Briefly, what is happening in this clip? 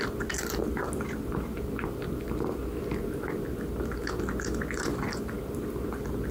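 Cat chewing crunchy Temptations treats: faint, irregular crunches.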